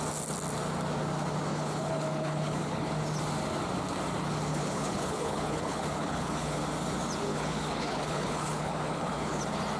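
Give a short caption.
Hitachi ZX200 hydraulic excavator's diesel engine running with a steady low hum as the machine swings and lifts its boom while digging riverbed sediment.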